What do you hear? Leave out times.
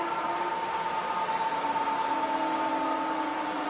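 Steady machinery rumble and hiss on a ship's vehicle deck.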